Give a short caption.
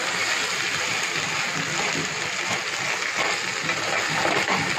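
Colocasia (taro) pieces sizzling in hot oil with spices in a non-stick pan, stirred with a slotted spatula that scrapes and ticks against the pan now and then.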